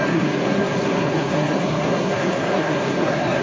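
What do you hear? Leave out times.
Copper wire drawing machine running, its control board just repaired: a steady, even mechanical whir with a few faint steady hums at different pitches mixed in.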